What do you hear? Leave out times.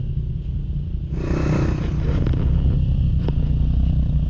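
Off-road vehicle engine running and revving while driving over rough trail, with much rattling and knocking from the bumpy ground.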